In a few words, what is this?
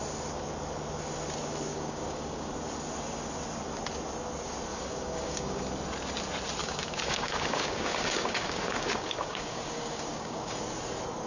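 spray can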